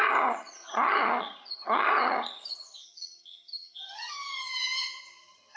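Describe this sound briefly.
Ring-tailed lemur calls.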